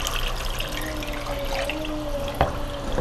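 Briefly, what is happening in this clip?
Wooden spoon stirring chunks of pork in water in a stainless steel pot: faint wet sloshing with a few sharp clicks of the spoon against the pot.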